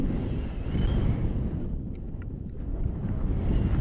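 Wind rushing and buffeting on the microphone of a camera on a paraglider in flight, loud and low, swelling about a second in and again near the end. A faint high whistle comes and goes above it.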